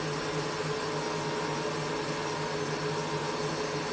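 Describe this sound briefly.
Electric stand mixer running steadily at one constant speed, with a whisk whipping egg whites (albumin) for marshmallow.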